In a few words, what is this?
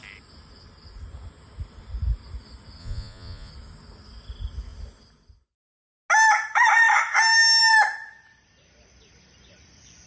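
rooster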